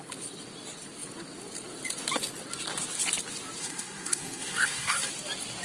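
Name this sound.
puppy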